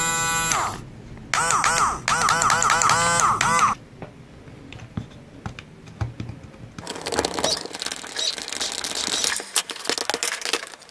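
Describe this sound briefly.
Cordless electric screwdriver's small DC motor and gearbox running in short bursts as the switch is pressed.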